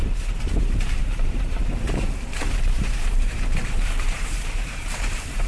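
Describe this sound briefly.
Wind buffeting the microphone over the rumble of a moving vehicle, loud and steady.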